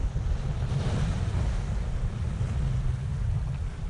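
Wind buffeting the microphone with a heavy rumble, over the wash of surf; the wash swells about a second in.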